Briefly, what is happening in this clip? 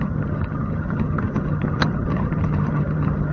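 Road vehicle driving along, a steady engine and road hum.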